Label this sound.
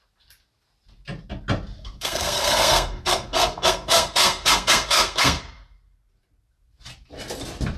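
cordless driver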